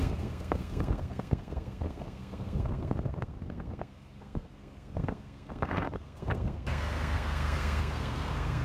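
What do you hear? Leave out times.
Ride in an open-sided tuk-tuk: its small engine running under wind buffeting the microphone, with passing road traffic.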